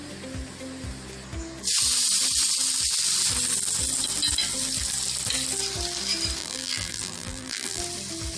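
Coconut poli (sweet stuffed flatbread) frying on a hot iron tawa, bursting into loud sizzling about two seconds in as fat is poured from a ladle, then easing to a lighter crackle, with another loud sizzle near the end.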